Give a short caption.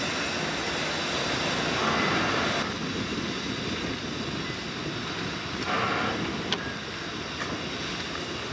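Steady mechanical noise, a continuous hum and rush of machinery running.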